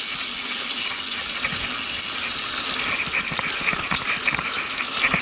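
Steady rushing hiss of a mountain bike rolling along a dirt singletrack, heard through a handlebar-mounted action camera, with scattered light clicks and rattles from the bike.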